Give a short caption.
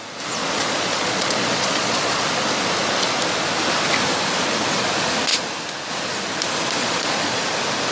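Steady rush of flowing river water, with a few sharp pops from a wood cooking fire.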